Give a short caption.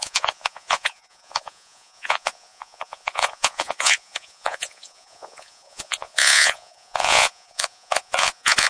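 Irregular sharp clicks, knocks and scrapes of hand tools, pliers among them, working old reclaimed boards, with near silence between the strokes.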